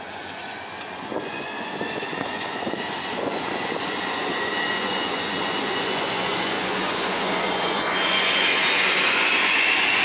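Diesel freight locomotives drawing near and passing at close range. The engine drone grows steadily louder, with a whine that rises slightly in pitch, a few sharp clicks early on, and louder rumbling noise near the end as the lead unit goes by.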